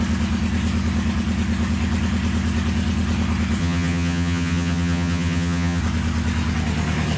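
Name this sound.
car engine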